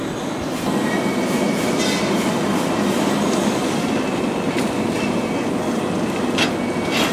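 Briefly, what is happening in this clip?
Steady rattling run of a wire-mesh furnace conveyor belt and factory machinery, with occasional sharp metal clinks as aluminium condensers are set down on the belt.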